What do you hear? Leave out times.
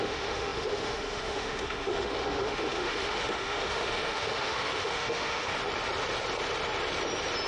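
Giant haul truck dumping its load: a steady rush of broken rock pouring out of the raised dump body and sliding down the pile.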